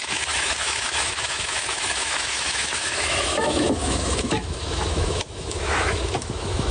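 Water hissing and sizzling in a hot cast-iron Dutch oven over coals. From about three and a half seconds in, the heavy cast-iron lid knocks several times as it is fitted on.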